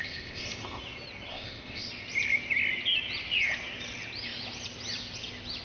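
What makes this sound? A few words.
bird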